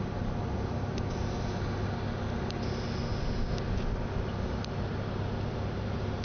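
Steady low rumble and hiss of airport apron machinery, with a few faint clicks.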